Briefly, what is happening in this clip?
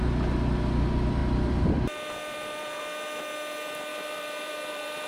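Electric motor of a power patio awning running as the awning rolls out, a steady mechanical hum.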